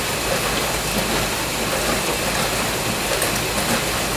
425 Highway 1 W - Dishwasher
This is a recording of a dishwasher running.